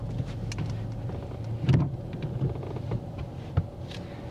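Car cabin sounds: a steady low engine hum with a few sharp clicks and a heavier knock about two seconds in, after which the hum drops.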